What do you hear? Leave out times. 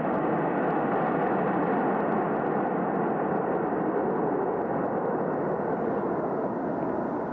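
Twin-engine wide-body jet airliner's engines on the runway as it passes and draws away.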